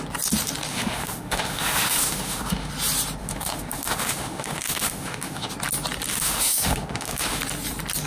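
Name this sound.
plastic packaging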